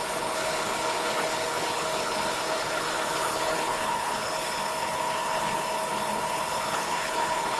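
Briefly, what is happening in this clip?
CNC Bridgeport milling machine cutting stacked 1/16-inch aluminum sheet with an end mill: a steady spindle whine over a continuous hiss from the cutting and the mist-coolant nozzle.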